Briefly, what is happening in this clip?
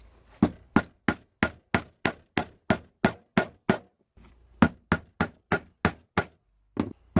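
Hammer blows driving wooden dowel pins through a machete's handle scales and tang.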